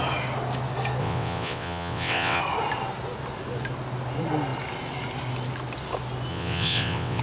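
Water sloshing and swishing in a plastic gold pan as it is swirled and dipped over a tub during panning of fine gold concentrate, in three swishes, with a sharp click about one and a half seconds in and a steady low hum underneath.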